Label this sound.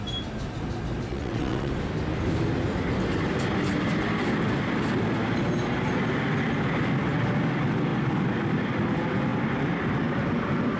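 subway train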